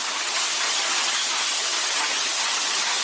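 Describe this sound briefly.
Hailstones falling heavily onto a tiled courtyard floor, a dense, steady hiss of pellets striking the paving.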